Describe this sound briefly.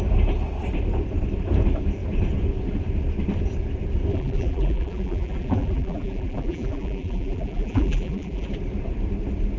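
Passenger train running steadily, a continuous low rumble heard from inside the carriage, with occasional faint clicks and knocks.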